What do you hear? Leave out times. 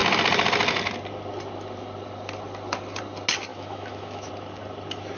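Sewing machine stitching in two runs.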